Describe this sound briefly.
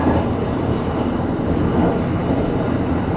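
Kintetsu 23000 series Ise-Shima Liner electric express running along the line, heard from inside the front passenger cabin.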